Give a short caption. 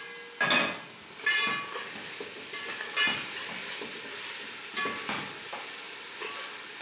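A metal spatula knocking and scraping against a metal cooking pot as chicken is stirred, each strike leaving a short ring.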